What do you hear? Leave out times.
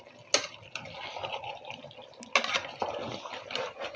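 Beef and potato curry bubbling and sizzling in a metal pot, with a metal spoon stirring it and knocking against the pot in frequent sharp clinks.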